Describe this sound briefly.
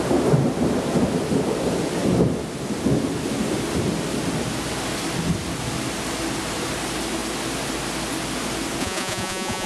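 Steady rain-like hiss.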